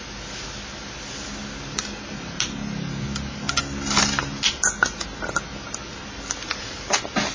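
A few light, sharp clicks and taps from handling the glass pipette dropper of an acrylic ink bottle, the dropper knocking against the bottle's neck. The loudest two come close together about five seconds in.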